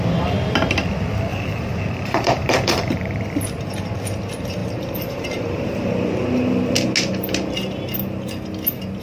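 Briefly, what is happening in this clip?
Small metal clicks and clinks at irregular intervals: screws and washers being undone from an electric iron's soleplate cover plate with a screwdriver and set down on the bench.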